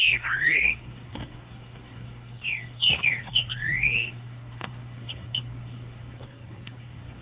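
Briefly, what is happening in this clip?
Green-winged saltator (trinca-ferro) singing.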